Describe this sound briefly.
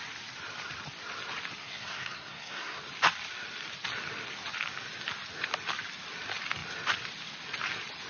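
Footsteps on a gravelly dirt forest path: a string of short crunches and sharper clicks over a steady background hiss.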